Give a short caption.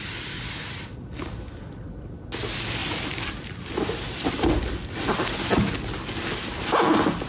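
Hands tearing and crinkling a plastic bubble-wrap mailer bag.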